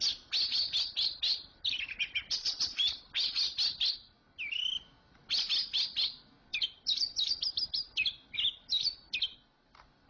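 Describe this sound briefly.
Cucak ijo (greater green leafbird) singing 'gacor', nonstop: rapid phrases of sharp, high chattering notes broken by short pauses.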